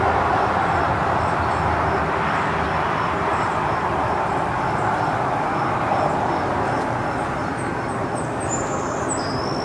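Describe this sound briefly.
Calm outdoor ambience: a steady low hiss of background noise, with a faint insect chirping in an even repeating rhythm.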